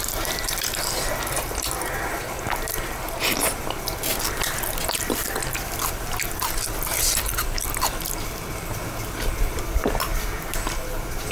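Close-miked chewing and wet mouth smacks of a person eating khichdi, with many small clicks and one louder click near the end.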